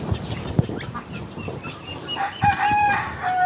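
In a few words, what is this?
rooster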